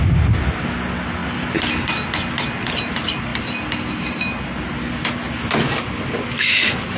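A metal spoon clinking against a baby-food bowl: a quick run of light, briefly ringing clinks, then a few scattered clicks, one louder, and a short soft hiss near the end.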